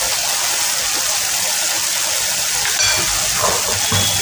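Beetroot mixture in ghee and water simmering in a non-stick pan, a steady faint sizzling hiss as the water comes up to the boil. About three seconds in, a utensil strikes the pan once with a short ring, followed by soft stirring scrapes.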